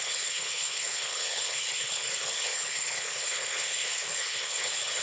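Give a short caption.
Steady drone of forest insects: a continuous high-pitched whine over a hiss.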